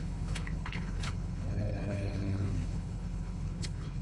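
A handful of sharp clicks and taps from handling objects, four in the first second and a half and one more near the end, over a steady low hum in a vehicle cab.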